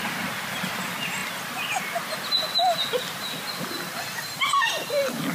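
Puppies whimpering faintly with short high yips, and one louder yelp just before four and a half seconds in.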